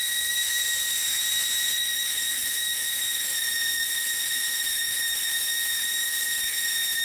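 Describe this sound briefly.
Hightex S700 hot air welding machine running while welding a fabric strip: a steady high whine with a hiss of blown hot air.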